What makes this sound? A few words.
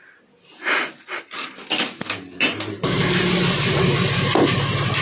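handling noise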